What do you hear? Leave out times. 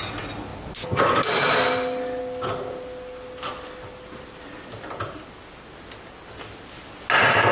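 A steel sheet-metal patch panel clamped in a bench vise being worked with a ball-peen hammer: scattered metallic knocks and clanks.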